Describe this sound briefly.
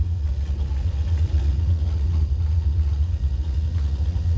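A running microwave oven's electromagnetic waves, picked up by a coil inside it and fed to an amplifier, sounding as a loud, steady deep bass drone. A fainter, higher tone comes and goes over it.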